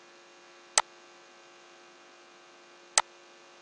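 Two sharp computer-mouse clicks about two seconds apart, over a faint steady electrical hum.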